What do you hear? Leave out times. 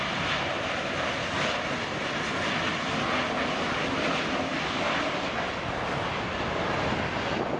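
Boeing 767 jet engines during touchdown and rollout.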